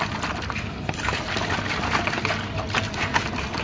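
Water sloshing inside a plastic bottle shaken hard by hand to dissolve Epsom salt in it: a quick, uneven splashing.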